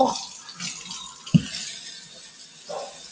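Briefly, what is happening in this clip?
Kitchen faucet running into a metal sink, a steady hiss.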